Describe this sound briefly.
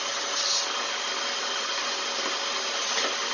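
Dyson DC18 Slim upright vacuum cleaner running steadily with an even rush of air and a high motor whine.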